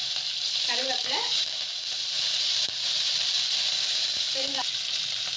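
Hot oil sizzling and spluttering in a non-stick kadai as green chillies, ginger and curry leaves hit a tempering of cumin, mustard seeds and dals: a steady hiss with a few sharp pops of spatter.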